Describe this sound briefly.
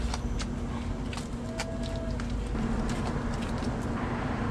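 Bungeoppang being baked at a street stall: scattered metal clicks and clacks from the fish-shaped baking molds over a steady low hum.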